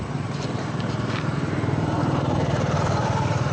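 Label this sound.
vehicle engine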